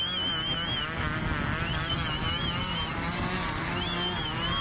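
Motorcycles running together in a pack at road speed, the engines mixing into a steady, loud rumble. A high warbling tone sounds over them three times, each about a second long.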